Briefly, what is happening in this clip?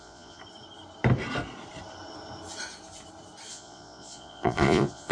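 Chef's knife slicing an onion on a wooden cutting board.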